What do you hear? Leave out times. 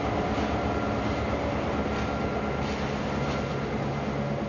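Diesel-hauled trains passing: a train rumbling away.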